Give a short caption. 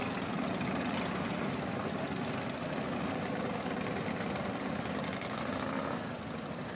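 Many Harley-Davidson V-twin motorcycle engines running together as a group of bikes pulls away one after another.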